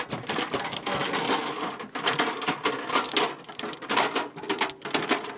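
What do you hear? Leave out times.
Clinking and rattling of a belt of linked 40 mm grenade rounds and the metal ammunition cans they are being lifted out of.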